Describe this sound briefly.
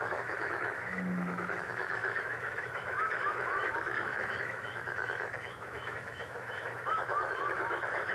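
Countryside nature ambience: a dense steady chorus of frogs or insects.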